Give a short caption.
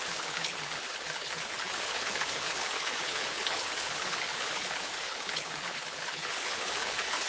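Steady rainfall: an even hiss of rain with scattered sharp drop ticks.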